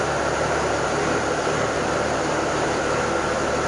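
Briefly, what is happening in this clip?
A 1956 Peterbilt 351's engine idling steadily.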